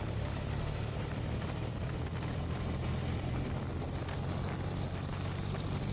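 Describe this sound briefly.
John Deere 5045D tractor's three-cylinder diesel engine running steadily under load at road speed, heard from the driver's seat, with a broad rush of wind and tyre noise on the wet road.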